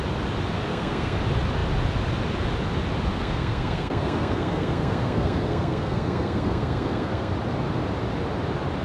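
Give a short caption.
Ocean surf breaking on the beach: a steady roar of waves with wind, strongest in the low end and without let-up.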